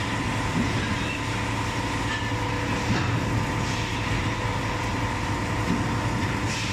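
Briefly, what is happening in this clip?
A plastic fast-food container thermoforming production line running.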